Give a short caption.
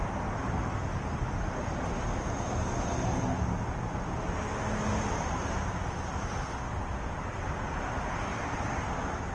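Street traffic noise.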